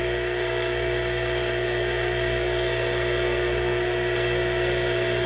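LoRe Mix pod espresso machine's pump humming steadily while it brews an espresso shot, pushing water through the coffee pod.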